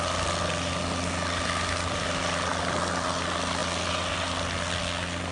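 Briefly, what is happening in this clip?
Guimbal Cabri G2 light helicopter, with its four-cylinder Lycoming piston engine, lifting off and hovering low before moving away.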